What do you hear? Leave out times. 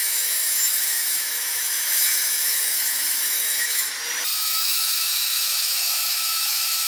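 Circular saw mounted under a saw table cutting a melamine-faced particleboard panel: the blade's steady whine with the loud rasp of the cut.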